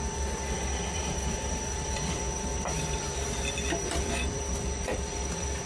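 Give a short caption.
Small twin-shaft shredder running with a brick on its hooked cutter discs: a steady motor hum with fast rattling, and occasional sharp knocks as the teeth catch the brick.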